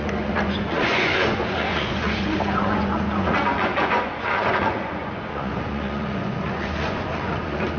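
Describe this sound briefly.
Demolition excavator's diesel engine running steadily while its crusher breaks up the building.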